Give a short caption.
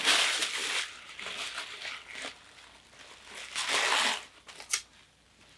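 Tissue paper crinkling and rustling in several bursts as small plastic vials are unwrapped from it, with a couple of sharp clicks as vials are set down on a wooden table.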